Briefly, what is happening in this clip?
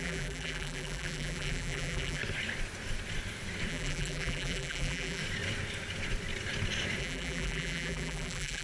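Bicycle riding over a muddy dirt path: a steady low rumble of tyres on the ground, with wind buffeting the microphone.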